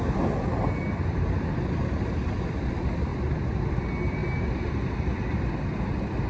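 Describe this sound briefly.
Street traffic: the steady rumble of passing and idling cars, with wind buffeting the microphone.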